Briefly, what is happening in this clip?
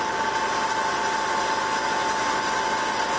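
Ohmiya OC-16A centerless grinder running with a steady machine hum while its hydraulic pressure builds.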